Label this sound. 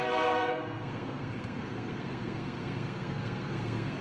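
diesel locomotive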